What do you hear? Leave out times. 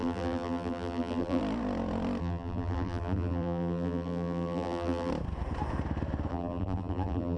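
Four-stroke dirt bike engine heard from on the bike while racing, its note climbing and dropping again and again as the throttle is worked and the gears are shifted.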